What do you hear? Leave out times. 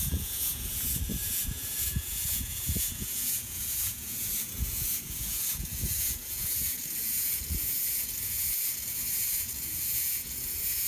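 Fog machine pumping out fog.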